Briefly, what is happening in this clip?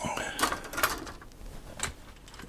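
Plastic model-kit sprues being handled and sorted through: irregular light clicks, clatters and scrapes of plastic frames knocking together.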